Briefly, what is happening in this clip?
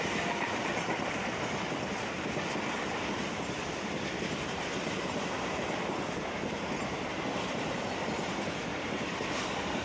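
Pakistan Railways express train passing through a station at high speed without stopping.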